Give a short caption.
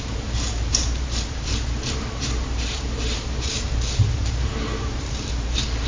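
Fine Marvel double-edge safety razor with a Personna 74 blade cutting stubble through lather in short, quick strokes.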